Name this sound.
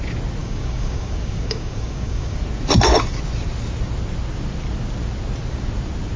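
paintbrush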